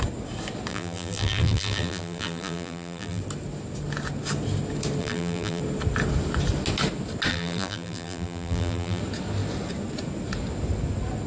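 Small scattered clicks and taps of plastic parts being handled as a circuit board and its charging-jack wire are pressed into a plastic aerator housing, with a few sharper ticks about seven seconds in.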